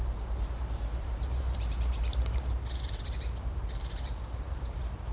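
A small songbird singing in woodland: a run of high chirps, short trills and quick falling notes starting about a second in and stopping shortly before the end, over a steady low background rumble.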